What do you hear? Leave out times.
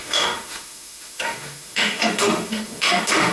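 Steel open-end wrench clanking and scraping on the big nuts and cast iron fence of an old jointer as the fence bolts are worked: irregular metallic clinks in quick runs.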